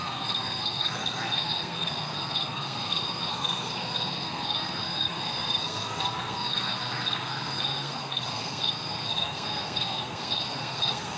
McKinney Falls State Park, TX, USA - Midnight Coyotes
Recorded with a pair of DPA 4060s and a Marantz PMD661